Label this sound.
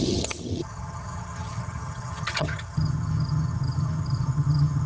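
rifle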